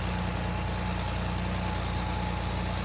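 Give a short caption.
John Deere 5310 tractor's three-cylinder diesel engine running steadily as the tractor drives with its reversible plough lifted out of the ground.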